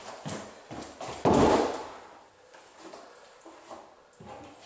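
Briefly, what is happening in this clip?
Sheet vinyl flooring being unrolled and moved about on a bare subfloor: rubbing and scraping of the vinyl, with several loud thumps at irregular intervals as the roll is handled and set down.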